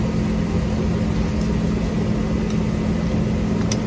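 A steady low mechanical hum, with a few light clicks near the end as a hand lever tube bender is worked on copper refrigerant tubing.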